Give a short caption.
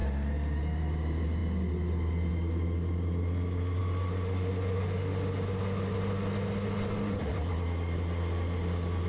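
Racing car engine under hard throttle on a circuit, heard from onboard.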